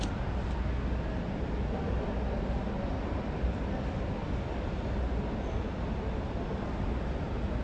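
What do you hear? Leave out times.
Steady background noise of a large exhibition hall: a low hum under an even wash of distant noise.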